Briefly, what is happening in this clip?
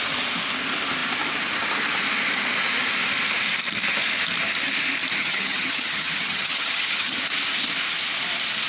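HO scale model freight train running on the layout track.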